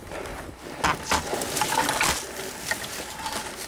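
Rustling in dry leaf litter and bamboo grass with scattered sharp clicks and knocks, from the camera being picked up and moved.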